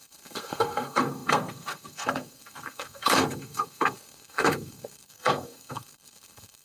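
Sheet-metal cabinet of an AprilAire 700 humidifier being handled while its evaporator pad is fitted: a string of light knocks and clatters, the sharpest about three seconds in, with single knocks after it.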